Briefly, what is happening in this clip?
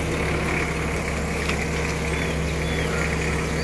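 A motor vehicle engine idling steadily, a constant low drone that holds the same speed throughout.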